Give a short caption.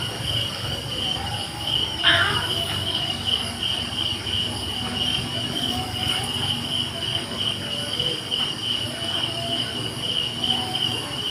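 A cricket chirping in a fast, even trill at one high pitch, steady throughout. Over it come a few faint knocks and scuffs from two cats play-fighting on a tiled floor.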